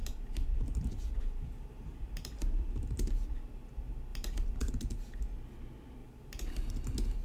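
Computer keyboard typing in short bursts of a few keystrokes, with pauses between the bursts.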